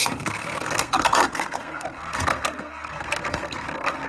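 Beyblade Burst spinning tops launched from ripcord launchers into a plastic Beystadium, with a loud rush at the launch and then a rapid clatter of clicks and knocks as they spin and strike each other and the stadium walls.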